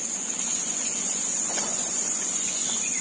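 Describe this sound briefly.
Steady high-pitched insect chorus.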